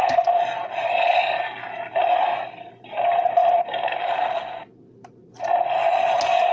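The Lanard Jumanji Big Paw Bear toy's sound box plays its single recorded bear roar, set off again and again by pressing the figure's back. Growling bursts a second or two long follow one another with short breaks; the longest break comes about four and a half seconds in.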